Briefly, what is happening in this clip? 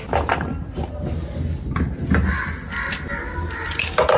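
Small kitchen knife cutting vegetables held in the hand over a steel plate: a few faint, scattered crisp cuts and clicks.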